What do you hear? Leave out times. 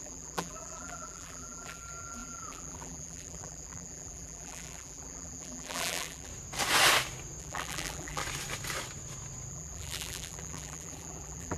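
Insects droning steadily in the forest, one continuous high-pitched tone.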